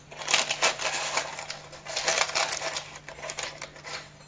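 Rapid, light clicking and scraping of kitchen utensils, stopping shortly before the end.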